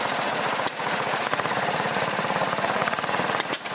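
1957 Mead Mighty Mouse mini dozer's air-cooled Wisconsin engine running loud with a rapid, even firing beat, dipping briefly twice.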